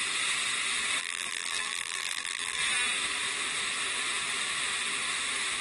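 Fast-flowing mountain stream water rushing steadily through a rocky gorge, an even rush with no breaks.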